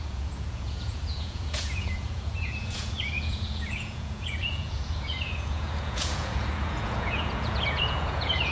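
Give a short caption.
Songbirds chirping in short, quick notes that come in bursts several times, over a steady low outdoor rumble.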